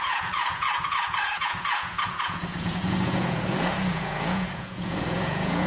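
A 1983 Honda Magna's V4 engine being cranked on its electric starter with a quick, even chug, catching about two and a half seconds in and settling into a steady run, with a short blip of the throttle near the end. This is its first start after sitting for over a decade.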